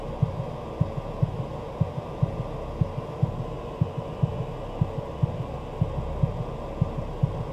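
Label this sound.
heartbeat pulse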